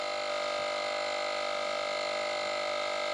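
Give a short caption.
Portable electric tyre inflator (Portronics) running steadily while pumping up a motorcycle tyre, its small compressor motor giving a constant buzzing hum.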